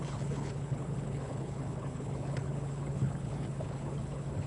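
Outboard motor of a small river boat running steadily with a low hum, heard from aboard, over a wash of water and air noise.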